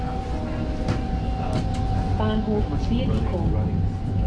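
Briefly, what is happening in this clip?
Ride inside an electric city tram.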